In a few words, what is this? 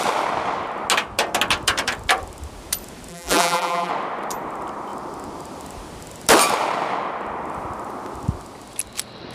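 pistol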